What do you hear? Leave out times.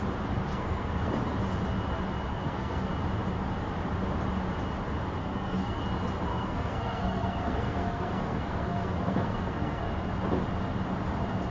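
JR West 223 series 2000 subseries electric train running steadily at speed, heard from inside the carriage: a constant rumble of wheels on rail with a faint steady high tone and occasional light knocks.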